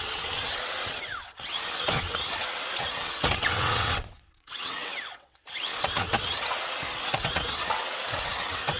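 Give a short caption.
An electric power drill running under load in long stretches, its whine wavering in pitch.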